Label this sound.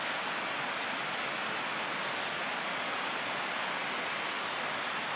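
ambient noise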